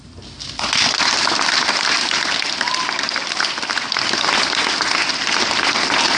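Audience of schoolchildren applauding: after a short hush, a burst of clapping starts about half a second in and keeps going strongly.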